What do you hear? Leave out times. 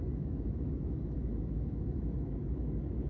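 Steady, loud cabin noise of an Airbus A320neo in flight shortly after takeoff: engine and airflow rumble heard from inside the passenger cabin.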